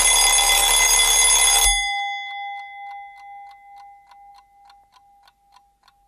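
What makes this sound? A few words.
alarm clock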